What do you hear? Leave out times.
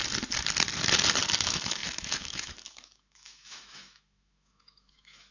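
Packaging being torn open and crinkled by hand in several long, noisy stretches.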